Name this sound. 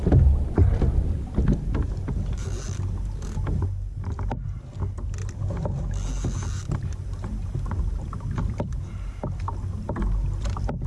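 water splashing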